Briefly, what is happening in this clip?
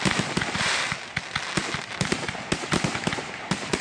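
Aerial fireworks finale barrage: many shells bursting in rapid succession, the bangs overlapping with no let-up.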